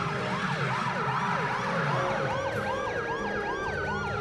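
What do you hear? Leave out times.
Several police car sirens sounding at once.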